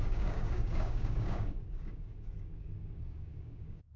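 Gondola lift cabin pulling out of the station: loud mechanical noise of the station machinery for about two seconds, then a quieter steady low hum as the cabin runs out along the cable.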